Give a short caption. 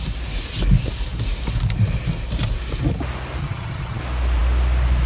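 Rubbing and rustling handling noise on a phone's microphone.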